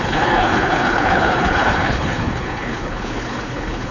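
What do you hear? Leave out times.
Motorcycle engine and road noise heard from the rider's seat while riding in city traffic.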